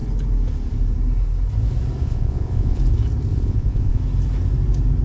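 Low, steady rumble of a car's engine and tyres heard from inside the cabin while it moves slowly in traffic.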